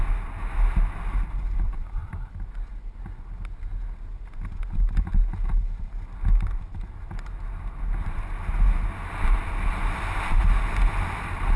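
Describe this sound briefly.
Downhill mountain bike riding fast down a dirt forest trail: tyres rumbling over the ground and wind rushing over the microphone, with a few sharp knocks and rattles from the bike over bumps.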